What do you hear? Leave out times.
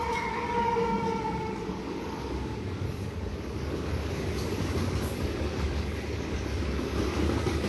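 CSX freight train passing close by.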